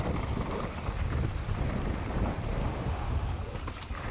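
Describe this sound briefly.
Wind rushing over the helmet-camera microphone of a mountain bike descending at race speed, mixed with tyres rolling over dirt and gravel and the bike clattering over bumps.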